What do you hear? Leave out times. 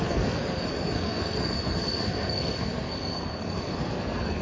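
PESA Link diesel railcar slowing into a station, heard from inside: rumble of the running gear.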